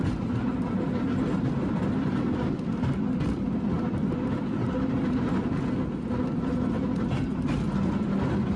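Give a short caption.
San Francisco cable car running along its line.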